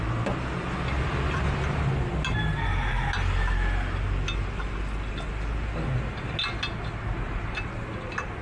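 Metal truck water separator (diesel fuel filter housing) being handled and turned over by hand, giving scattered clicks and light metal clinks, a few sharper ones, over a steady low rumble.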